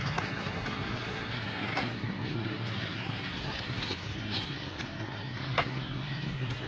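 Outdoor background noise: a steady rush with a faint low hum, broken by a few scattered sharp clicks.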